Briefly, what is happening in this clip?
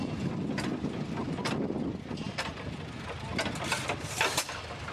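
2 horsepower New Holland hit-and-miss engine running.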